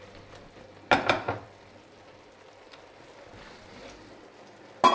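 Sliced cardoncelli (king oyster) mushrooms sizzling in oil in a frying pan, with loud clatters about a second in and again near the end.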